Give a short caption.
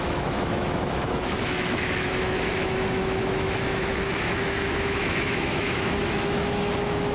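Kawasaki Ninja ZX-10R riding at highway speed, heard from the rider's seat: a steady rush of wind on the microphone.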